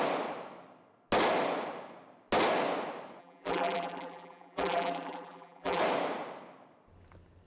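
Six pistol shots from a Smith & Wesson M&P Shield 2.0 with a built-in laser, fired one at a time at a steady pace about a second apart. Each shot is sharp and echoes away for about a second.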